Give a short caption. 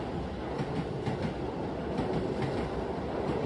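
Keisei 3000 series electric train pulling out of a station.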